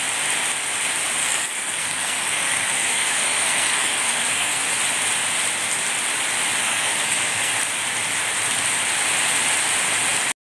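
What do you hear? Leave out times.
Heavy tropical rain pouring down steadily on garden trees, potted plants and paving, a dense even hiss.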